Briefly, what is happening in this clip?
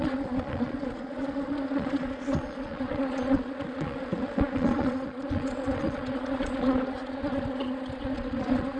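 A mass of Africanized honeybees buzzing as a dense, steady hum around a hive that is being worked, with a few faint clicks.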